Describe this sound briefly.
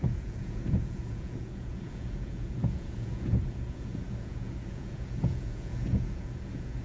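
Storm surf and wind heard muffled from inside a car.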